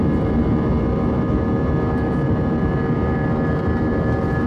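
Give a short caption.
Airbus A320 cabin during the climb after takeoff: steady jet engine and airflow noise with several constant whining tones above it, unchanging throughout.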